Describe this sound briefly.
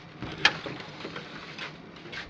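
Scattered clicks and knocks of a door being opened and a border collie and a person going out onto a porch.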